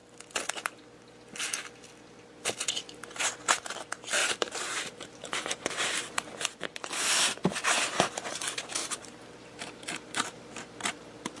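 Hands pressing and handling Depron foam parts: irregular short rubbing and scraping noises of foam against foam and fingers.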